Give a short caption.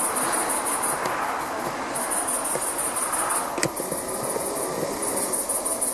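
Crickets chirping in a dense, high-pitched continuous chorus that drops out briefly several times.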